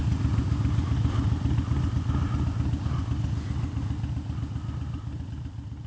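A 2009 Harley-Davidson Dyna Fat Bob's air-cooled V-twin idling through Vance & Hines Short Shots exhaust, a steady low pulsing beat that slowly fades out.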